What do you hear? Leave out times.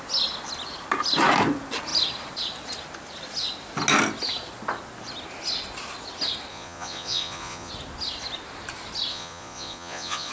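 Small birds chirping steadily in the background. Three sharp knocks break through.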